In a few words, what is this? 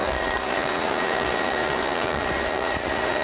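generator engine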